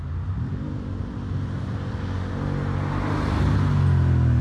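Porsche sports car engine accelerating toward the microphone, its pitch climbing and the sound growing steadily louder, loudest at the end.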